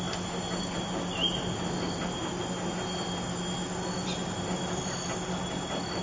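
Rainforest insects droning steadily in several high continuous tones over a steady low hum. There is a brief chirp about a second in and a few faint clicks.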